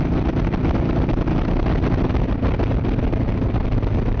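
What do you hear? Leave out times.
Harley-Davidson Iron 883's V-twin engine running steadily at cruising speed, heard from the rider's seat, with wind rushing over the microphone.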